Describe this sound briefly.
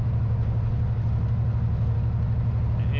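Diesel engine of a semi-truck heard from inside the cab, running with a steady low drone at highway speed while pulling a heavy trailer load.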